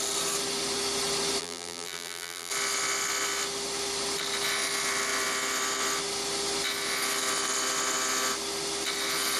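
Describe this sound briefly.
Delta wood lathe running at a steady speed with a constant motor hum.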